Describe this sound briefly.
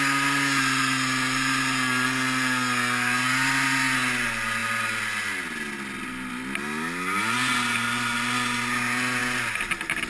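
Yamaha Blaster's two-stroke single-cylinder engine held at high revs.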